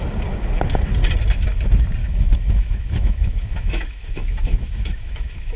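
Wind buffeting the microphone as a steady low rumble, over choppy water around a small boat. A few light knocks come through, about a second in and again around four seconds.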